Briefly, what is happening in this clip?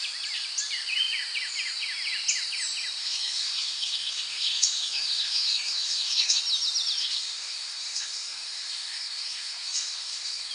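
Several birds chirping and singing in fast trills over a steady high-pitched insect drone.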